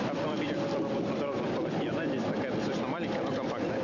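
A man talking over loud, steady vehicle and street noise, with a steady hum held through most of it.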